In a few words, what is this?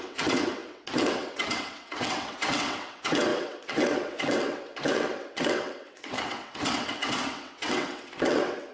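dirt bike kickstart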